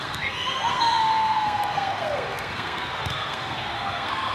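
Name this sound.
volleyball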